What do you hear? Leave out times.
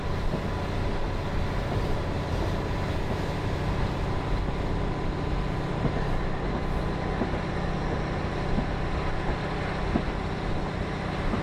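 KiHa 40 diesel railcar heard from inside the car while under way: the diesel engine's steady drone over rail and wheel running noise.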